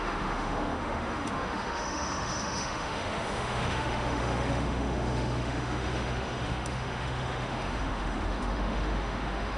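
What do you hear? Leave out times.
Steady motor vehicle noise.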